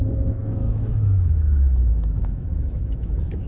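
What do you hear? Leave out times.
A car's engine and road rumble heard from inside the cabin while driving.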